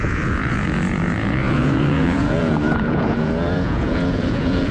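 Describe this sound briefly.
TM Racing 250 motocross bike engine heard from onboard, revving up and down repeatedly as the rider accelerates, shifts and backs off around the track, with wind and track noise beneath it.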